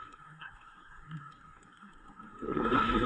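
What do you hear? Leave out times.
Scuba diver breathing underwater.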